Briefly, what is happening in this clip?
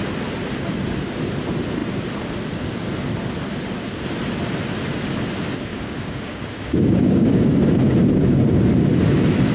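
Thunder rumbling over steady rain.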